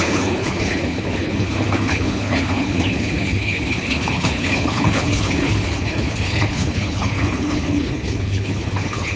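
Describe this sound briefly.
Container freight train of flat wagons rolling past.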